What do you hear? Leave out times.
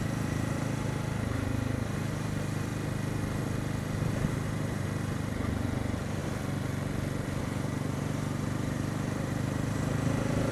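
Husqvarna TR 650 Strada's single-cylinder engine running steadily while the motorcycle is ridden.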